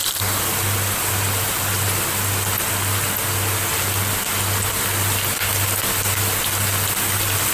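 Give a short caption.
Chopped onion and green chillies sizzling in hot oil in a kadhai as a spatula stirs them.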